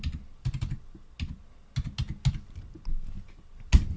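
Computer keyboard keys tapped in quick, uneven runs as a web address is typed, with one sharper, louder key press about four seconds in.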